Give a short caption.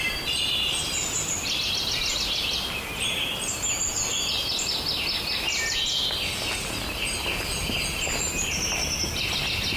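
Several songbirds singing at once, a dense outdoor chorus of rapid trills and repeated high chirps, over a steady low background rumble.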